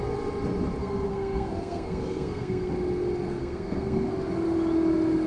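Electric train heard from inside the car: a steady motor whine falls slowly in pitch as the train slows, over a constant rumble of wheels on track.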